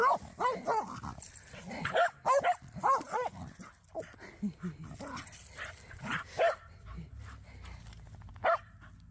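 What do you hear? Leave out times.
A dog barking repeatedly.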